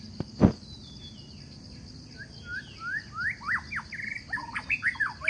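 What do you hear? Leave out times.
Repeated bursts of quick, high chirping calls, several in a row each time, over a steady high insect drone.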